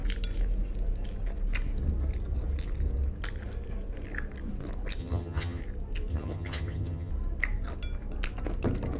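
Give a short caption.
Close-miked chewing and biting of fried chicken: steady mouth sounds broken by many short crunches of the breaded coating.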